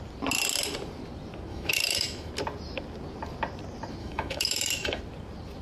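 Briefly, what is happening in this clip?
Socket ratchet clicking in four short runs as it is swung back between strokes, with a few single ticks between. It is turning the bolt of a motorcycle chain breaker tool to press a rivet out of the chain.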